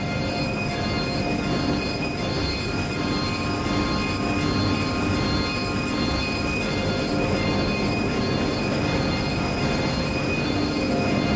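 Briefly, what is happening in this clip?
Yoshino bindery line running: steady, loud machine noise with several high, steady whining tones over it.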